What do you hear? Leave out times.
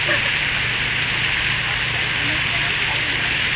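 Large park fountain's water jet falling into its basin, a steady rushing.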